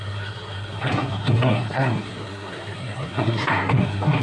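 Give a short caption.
Double-die paper plate machine running.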